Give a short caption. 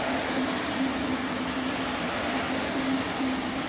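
German ICE electric high-speed train running past.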